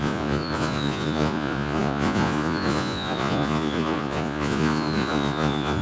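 Many fireworks and firecrackers going off at once: a dense, steady crackle of pops and bangs, with a thin high falling whistle about every two seconds.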